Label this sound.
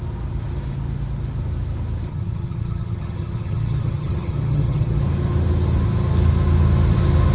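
freight train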